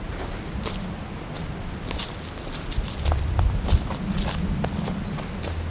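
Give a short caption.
Footsteps walking on a dirt path littered with dry leaves and twigs, with scattered light crackles and snaps.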